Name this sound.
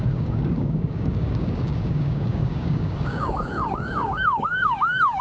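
police siren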